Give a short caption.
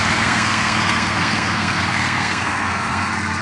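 Steady hiss of distant road traffic, with a low hum under it.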